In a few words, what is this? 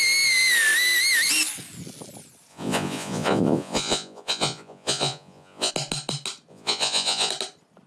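drill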